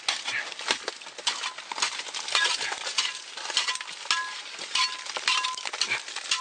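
Irregular clatter of a caver scrambling through a narrow rock crevice: boots and gear knocking, scraping and clinking on rock in quick, uneven clicks.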